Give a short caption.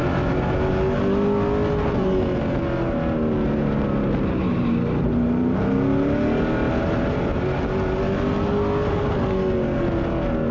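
Pro Truck race engine heard from inside the cab at race speed.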